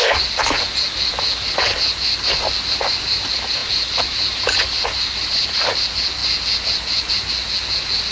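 Crickets chirping steadily in a fast, even high pulse. A short scuffing noise at the very start is the loudest moment, and a few faint taps are scattered through.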